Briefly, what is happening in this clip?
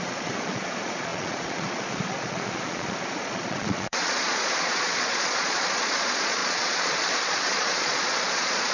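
Mountain stream spilling over rock into a chain of pools: a steady rush and splash of small cascades.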